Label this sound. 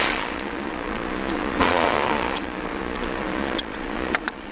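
gunshots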